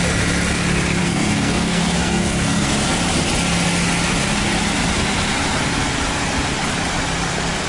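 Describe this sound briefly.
Steady rain falling on a city street while motor vehicles pass, their engines running and tyres hissing on the wet road.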